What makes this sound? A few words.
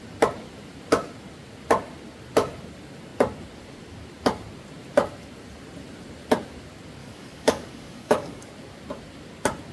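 chopping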